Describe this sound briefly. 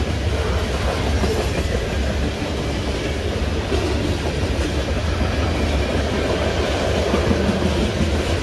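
Heavy CN freight train rolling past, its cars' wheels clacking over the rail joints over a steady low rumble.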